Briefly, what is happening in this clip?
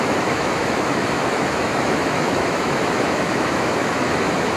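Steady rushing of flowing river water, an even, unbroken noise.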